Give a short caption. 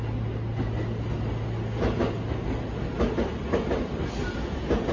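Sotetsu electric train running along the adjacent platform track over the points.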